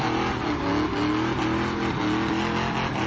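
Fox-body Ford Mustang 5.0 V8 revved hard and held at high revs, the pitch wavering up and down over a loud hiss, as it spins a rear tire in a burnout. Only one rear tire spins (a one-tire fire), which the owner puts down to the rear end that he plans to redo with his suspension.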